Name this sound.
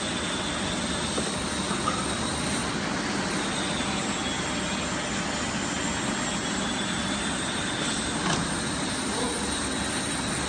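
carpet washing machine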